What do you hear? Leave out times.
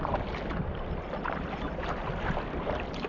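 Water splashing and dripping around a sea kayak under paddle, with waves slapping the hull and wind on the microphone. Many short irregular splashes over a steady rush of water.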